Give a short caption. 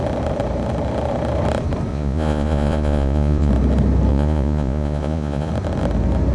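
A 2002 MCI D4000 coach's Detroit Diesel Series 60 engine running, heard from on board.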